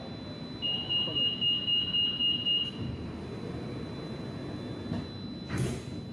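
Metro train's door-closing warning: a loud, high-pitched rapid beeping for about two seconds, followed near the end by a single thud as the doors shut, over the low hum of the stationary train.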